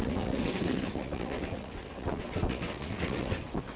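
Mumbai suburban local train (an electric multiple unit) running at speed, heard from on board. There is a steady rumble, and the wheels clatter over the track in irregular sharp knocks.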